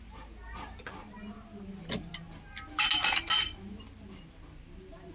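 Metal tools and parts clinking during work on a tractor's front wheel bearing: a few faint taps, then a quick run of about four sharp metallic clinks a little over two and a half seconds in.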